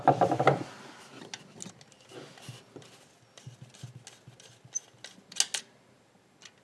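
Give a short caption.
Irregular clicks, knocks and scrapes of hands working a plastic cooker control switch unit: copper cable cores being fed into its supply terminals and the terminal screws turned with an insulated screwdriver.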